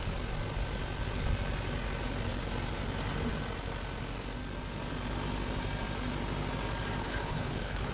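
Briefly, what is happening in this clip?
T-40AM tractor's diesel engine running steadily as the tractor drives slowly over rough ground.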